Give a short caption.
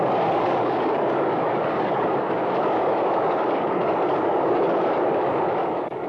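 A passing train.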